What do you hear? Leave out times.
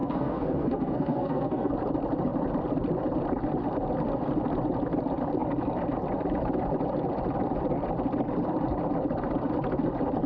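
Water swirling in a vortex down a sink drain, a steady rushing of draining water.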